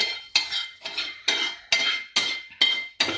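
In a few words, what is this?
spoon and pan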